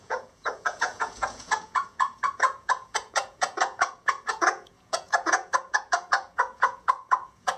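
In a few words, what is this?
hen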